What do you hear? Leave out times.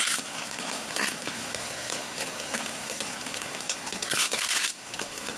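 Riving a thin wooden shingle with a froe.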